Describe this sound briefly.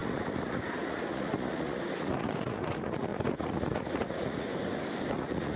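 Storm-force wind blowing hard and buffeting the microphone: a loud, steady rush without a break.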